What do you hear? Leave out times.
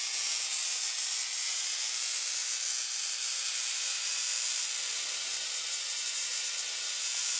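High-voltage electrical discharge hissing steadily: a dense, high-pitched hiss with faint steady tones beneath. It starts abruptly.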